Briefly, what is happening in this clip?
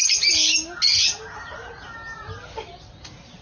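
Lovebirds chirping.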